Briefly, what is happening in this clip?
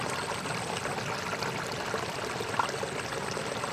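Water trickling and running steadily through a small irrigation ditch.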